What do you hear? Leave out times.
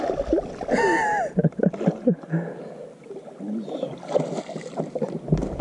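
A hooked largemouth bass splashing and thrashing at the surface as it is scooped into a landing net beside the boat, with water sloshing and irregular knocks.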